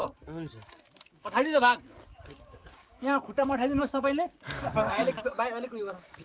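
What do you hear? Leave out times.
Speech: people talking in short phrases with brief pauses.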